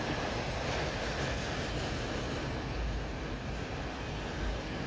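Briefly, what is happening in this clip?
CSX autorack freight cars rolling past on the track: a steady rumble of steel wheels on rail.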